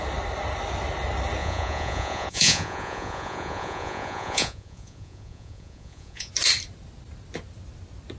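A handful of sharp clicks. The loudest comes about two and a half seconds in, a weaker one near five seconds, and a close pair near seven seconds, all over faint room hiss that drops away about halfway through.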